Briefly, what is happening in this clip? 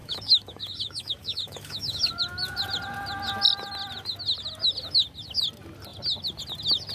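A brood of baby chicks peeping non-stop: a dense stream of short, high, downward-sliding chirps.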